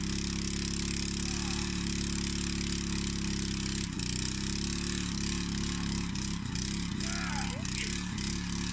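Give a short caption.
Small gas engine of a two-man earth auger running under load as the bit bores a post hole, its pitch wavering as the load changes.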